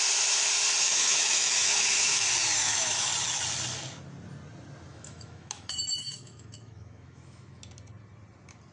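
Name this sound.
electric drill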